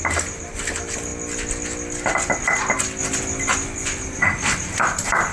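Stone pestle grinding and pounding a wet chilli spice paste in a stone mortar (Indonesian cobek and ulekan), with scattered sharp knocks of stone on stone, the loudest few near the end.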